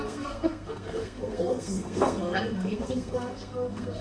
Frühstücks-Speisesaal des Kolping-Hauses der Donau- Universität, ein Stück für Perkussion & Stimmen
Donau-Universität Krems, Krems an der Donau, Austria, 27 January 2013, ~08:00